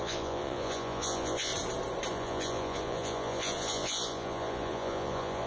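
Scattered light clicks and taps, a handful of them at irregular intervals with the sharpest about three and a half seconds in, over a steady low room hum.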